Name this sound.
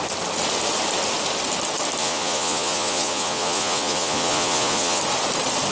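rain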